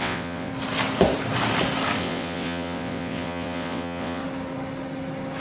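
Fresh pasta and its cooking water poured out of the pot to drain: a rush of splashing water about half a second in that lasts about a second, with a knock of the pot. A steady hum runs underneath.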